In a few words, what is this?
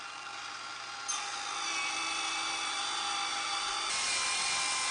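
power saw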